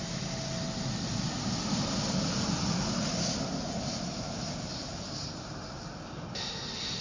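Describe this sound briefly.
F-16 fighter jet engines on the takeoff roll, a loud rushing jet noise with a high whine, swelling and fading as jets pass. The sound changes abruptly several times.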